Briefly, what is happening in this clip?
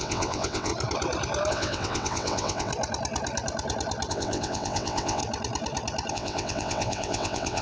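Stationary diesel engine driving a tube-well pump, running steadily with an even, rapid thudding beat, over water gushing from the outlet pipe into a concrete tank.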